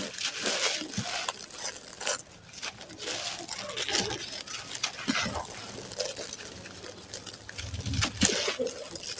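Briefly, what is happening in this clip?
Dry sand-cement chunks crushed and crumbled by hand: irregular gritty crunching and crackling, with a few sharp cracks as pieces break, and loose grit and dust pouring and pattering back onto the pile.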